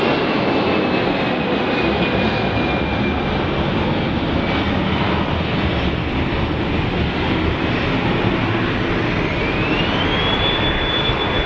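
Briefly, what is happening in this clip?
Airbus A320 jet engines running loud and steady as the airliner lines up on the runway.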